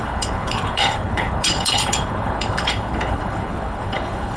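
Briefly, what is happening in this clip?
Metal hand tools clinking and clattering against each other and the crankshaft harmonic balancer as they are handled, in scattered bunches of sharp clinks over a steady low background noise.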